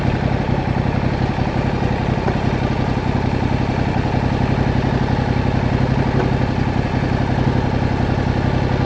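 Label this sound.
motorcycle engine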